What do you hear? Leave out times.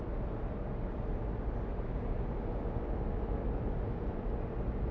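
Large passenger ferry's engines running as it passes close by: a steady deep rumble with a droning hum over it.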